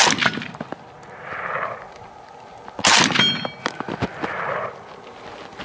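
Two rifle shots from a KelTec RDB 5.56 bullpup, about three seconds apart, each a sharp crack. After the second comes a brief metallic ring: a hit on a steel target.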